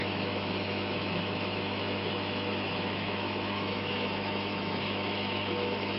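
Steady low hum with an even hiss over it, unchanging throughout, typical of an aquarium's pump and water circulation running.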